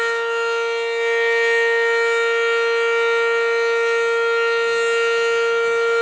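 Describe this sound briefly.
ACA Banshee 115 single-tone civil defense siren sounding one loud, unbroken tone that holds a steady pitch, with a stack of strong overtones above it.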